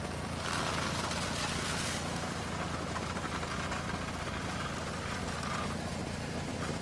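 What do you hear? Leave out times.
Steady running of construction engines: a small vibratory plate compactor working the fresh asphalt alongside the diesel engine of an XCMG asphalt paver.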